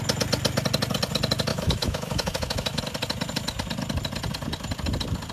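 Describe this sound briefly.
Paramotor trike's engine idling with a rapid, even pulse.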